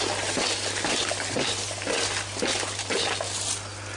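Woody stems and roots of an old cayenne chilli bush cracking and snapping as it is wrenched out of the soil by hand, with rustling foliage: a string of sharp snaps about every half second.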